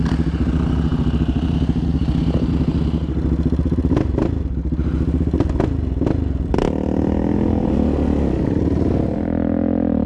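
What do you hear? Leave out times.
Sport quad engine running and revving up and down as it crawls over a rough, rutted trail, with scattered knocks and rattles from the machine over the bumps.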